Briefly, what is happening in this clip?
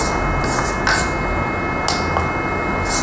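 Mini 1/24-scale electric RC rock crawler (HBX 2098B) creeping slowly, its small motor and gears giving a steady thin whine over a low hum.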